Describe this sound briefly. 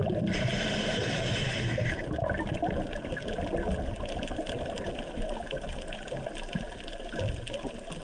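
Scuba diver breathing through a regulator underwater.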